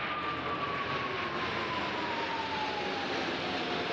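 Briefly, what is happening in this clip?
Loud jet roar from the Blue Angels' F/A-18 Hornets passing overhead in formation.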